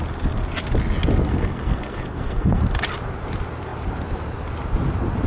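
Wind buffeting the camera's microphone, a rough low rumble throughout, with a few short clicks.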